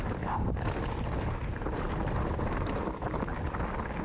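Wind buffeting the microphone of a mountain bike riding fast downhill, with the tyres running over the dirt trail: a loud, steady noise heaviest at the low end, with scattered small knocks.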